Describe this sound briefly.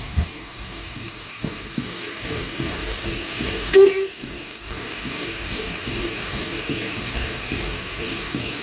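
Ex-LBSCR A1X Terrier tank engine 'Freshwater' hissing steam.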